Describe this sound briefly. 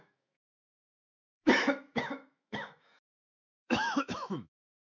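A person coughing over and over, in short fits of several coughs each. There are about a dozen fits, with brief silences between them.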